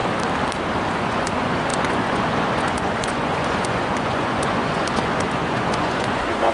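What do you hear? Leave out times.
Wood campfire crackling, with frequent sharp, irregular pops over a steady hiss.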